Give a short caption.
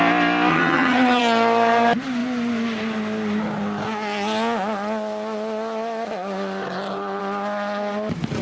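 Rally car engines at high revs, one car after another, each accelerating hard with rising pitch and gear shifts. The sound changes abruptly a few times as it switches from one car to the next.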